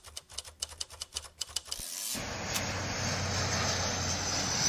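A quick run of sharp clicks, like typing, lasting about two and a half seconds. Then a twin-engine turboprop airliner passes low overhead: a loud rushing noise with a high whine that slowly falls in pitch.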